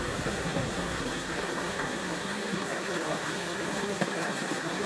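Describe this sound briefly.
A mountain river splashing over boulders and through a small cascade.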